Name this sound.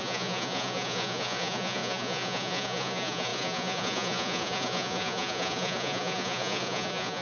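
paper machine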